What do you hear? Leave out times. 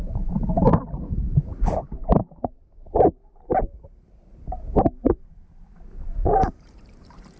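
Underwater digging with a metal sand scoop in a lake bed: muffled rumbling and sloshing as the scoop works the bottom.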